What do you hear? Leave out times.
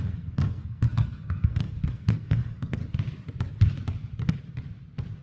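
Basketballs dribbled hard and fast on a hardwood gym floor.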